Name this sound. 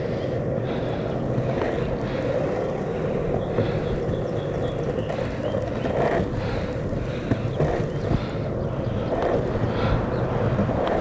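skateboard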